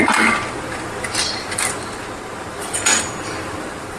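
A few faint, short clicks and knocks of kitchen things being handled, over a low steady hiss.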